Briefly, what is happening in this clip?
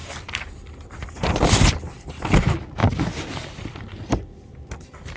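Handling noises.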